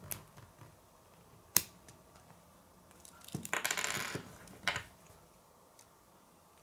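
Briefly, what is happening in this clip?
K'nex plastic rods, connectors and wheels being handled and snapped together: scattered sharp plastic clicks and light rattling.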